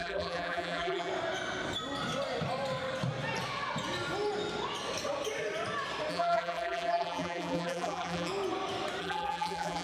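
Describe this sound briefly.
Basketball game in a large gym: a ball bouncing on the hardwood court amid many overlapping voices of players and spectators, echoing through the hall.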